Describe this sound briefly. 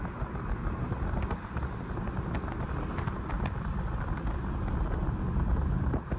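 Car travelling at speed: steady tyre rumble and wind noise.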